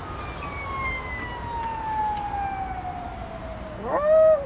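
Poodle-type dog howling like a siren: one long wail that slowly falls in pitch, then a short, louder howl that rises and falls near the end.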